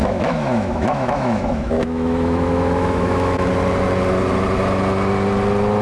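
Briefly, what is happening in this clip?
Honda CBR sport bike's inline-four engine through a loud exhaust, revving up as it accelerates.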